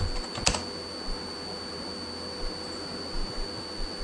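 Computer keyboard keystrokes: a few light taps, then one sharp click about 0.5 s in, as an AutoCAD command is entered. Under them runs a steady electrical hum with a high whine.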